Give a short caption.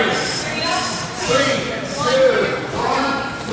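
Indistinct voices talking throughout.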